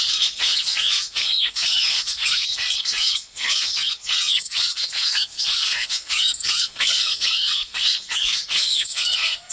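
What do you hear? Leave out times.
Bird-call lure recording (suara pikat) played loudly through a speaker: a dense, unbroken stream of rapid high-pitched chirping and twittering, meant to draw small birds onto the lime-coated trap twigs.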